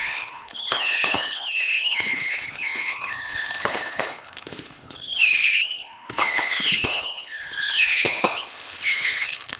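Fireworks shots going off one after another, with sharp pops and bangs about every second or two. Each is followed by a high, wavering whistle that falls in pitch.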